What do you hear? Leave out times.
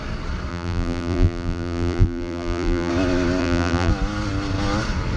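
Husqvarna dirt bike engine being ridden hard, revving up and dropping back again and again as the rider accelerates, shifts and brakes around a dirt track, heard close up from the handlebars.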